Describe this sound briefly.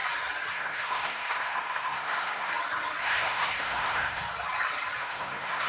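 Onions and capsicum with freshly added chilli and soy sauces sizzling in a hot non-stick wok while a metal spatula stirs and scrapes them.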